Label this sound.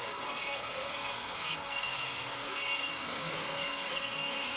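CNC router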